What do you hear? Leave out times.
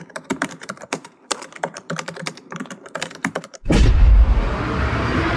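Rapid, irregular clicking of computer keyboard typing.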